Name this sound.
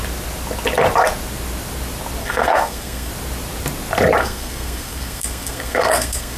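drinking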